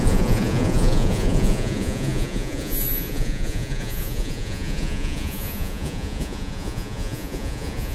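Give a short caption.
Romanian CFR class 060-DA diesel-electric locomotive pulling a passenger train out of a station.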